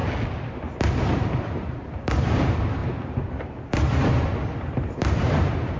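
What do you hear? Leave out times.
Aerial firework shells bursting overhead.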